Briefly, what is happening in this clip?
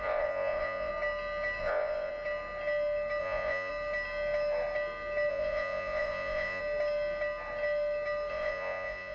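Model N&W J-class 4-8-4 steam locomotive's onboard sound system: rapid steam chuffing while it runs, two brief squealing glides as it slows.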